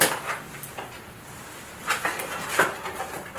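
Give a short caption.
A cardboard product box being opened by hand: short scrapes and rustles of the cardboard flaps and packing.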